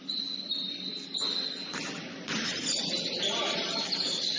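Basketball shoes squeaking on the court: several short, high squeaks, mixed with a few sharp knocks of the ball bouncing and a low murmur of the gym.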